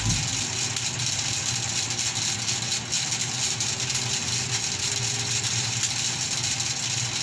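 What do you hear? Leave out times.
A steady low engine-like hum under a constant high hiss.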